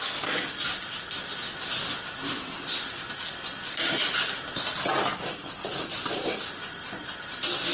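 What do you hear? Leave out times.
Close-up handling of foam board.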